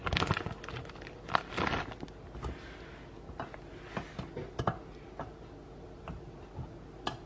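Scattered light taps and clicks of fingers and fingernails on a metal muffin tin as slices of Canadian bacon are pressed into the cups, with a few soft handling rustles between them.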